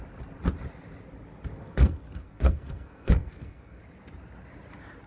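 A locked door rattling and clunking in its frame as its doorknob is turned and the door is pushed and pulled: a run of sharp knocks, the loudest three between about one and a half and three and a half seconds in, after which the handling stops.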